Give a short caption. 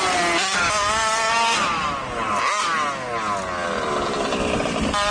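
Two-stroke gas engine of a fifth-scale RC truck, a Taylor 46 GT, revving with the throttle.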